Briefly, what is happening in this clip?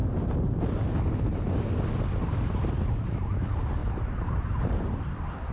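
Wind blowing hard on the microphone of a car-mounted camera, with road and tyre noise from a car at highway speed.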